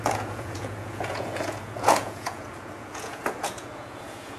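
Handling knocks and clicks as a CRT television's main circuit board is lifted and shifted out of its plastic chassis, several separate knocks with the loudest about two seconds in, over a steady low hum.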